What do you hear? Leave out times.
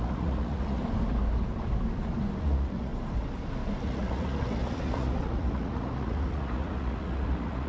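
Wind rumbling steadily on the microphone of a handheld camera.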